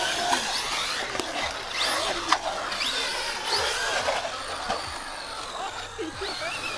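Electric RC cars driving on concrete: motor whine gliding up and down with the throttle over a steady rush of tyre noise, with a few sharp clicks.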